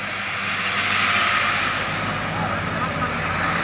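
A vehicle engine running steadily, its hum growing louder about a second in.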